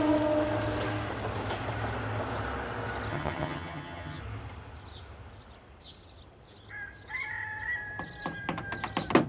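A rooster crowing at daybreak, then a higher call a few seconds later. Near the end, hammers knock on wooden boards in a quick uneven run of blows.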